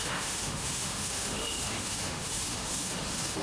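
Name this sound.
rubbing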